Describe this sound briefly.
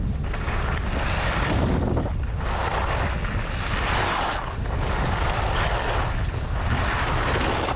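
Wind buffeting the microphone of a skier's camera at speed, with skis carving across groomed snow, the scraping hiss swelling with each turn.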